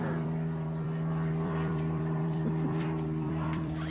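A steady low hum on one unchanging pitch, like a motor or fan running, holding level throughout.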